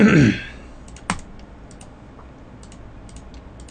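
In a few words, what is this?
keyboard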